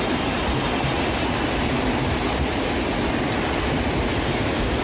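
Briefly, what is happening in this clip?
Steady rush of fast-flowing river water, the Ganges running strong under a bridge, with an uneven low rumble beneath it.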